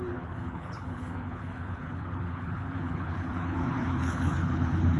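Low rumble of a motor vehicle's engine that grows louder toward the end.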